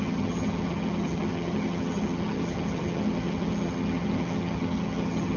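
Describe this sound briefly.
Cummins ISL9 inline-six diesel of a 2011 NABI 40-SFW transit bus, heard from the rear seats.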